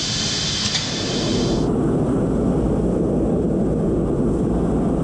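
Steady low rumble of a busy machine-tool show floor with machines running. About one and a half seconds in, a higher hiss cuts off abruptly, leaving only the rumble.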